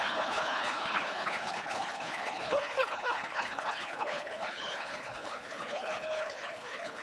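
A large audience laughing and applauding, loudest at the start and slowly dying down.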